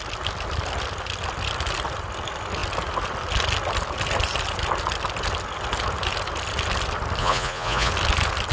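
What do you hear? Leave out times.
Wind buffeting the microphone of a phone mounted on a moving bicycle, a steady rumbling rush, with frequent small rattles and clicks from the bike on the road surface.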